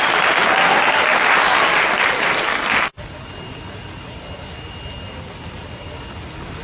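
Applause with some crowd voices, cut off suddenly about three seconds in. Then a quieter steady hiss of afternoon rain, with a low rumble of thunder starting to swell near the end.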